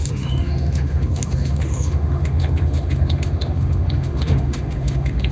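A feral tabby cat eating shredded chicken from a plate: a steady run of small, quick chewing and smacking clicks over a low steady rumble.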